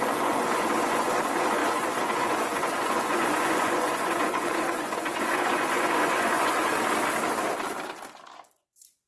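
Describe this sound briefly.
Thousands of Skittles pouring and sliding off a tilted wooden shelf panel in a dense, continuous rattle of hard candy shells.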